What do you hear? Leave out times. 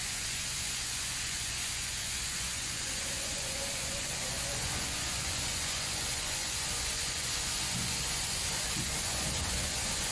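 Superior Sidetrac 700 touch-free car wash spraying high-pressure water over a car: a steady hiss.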